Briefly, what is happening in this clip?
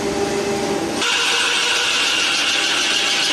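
CNC turning lathe cutting an SS316 stainless steel workpiece under flood coolant: a steady machine hum mixed with hissing cutting and coolant spray.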